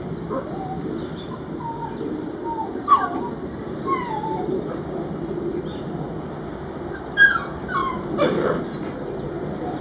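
Dogs play-wrestling: a string of short whimpers and yips that slide down in pitch, with a louder one about three seconds in and a cluster of them around seven to eight seconds.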